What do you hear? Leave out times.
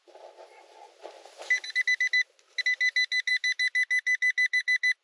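Metal detector beeping in a high tone: short runs early on.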